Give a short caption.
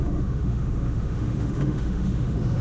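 Sportfishing boat's engines running with a steady low hum, with water rushing along the hull.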